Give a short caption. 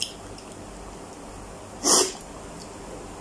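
Eating sounds: scattered light clicks and taps of a metal spoon against a plate and bowl.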